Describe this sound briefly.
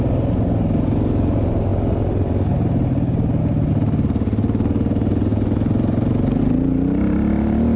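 Off-road motorcycle engine heard from the rider's on-board camera, revving up and falling back again and again as the bike rides the trail.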